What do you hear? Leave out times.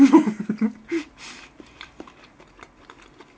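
Close-miked chewing of a mouthful of soft chocolate fresh-cream cake.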